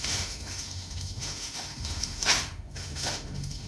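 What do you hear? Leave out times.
Plastic packaging crinkling and rustling as it is handled.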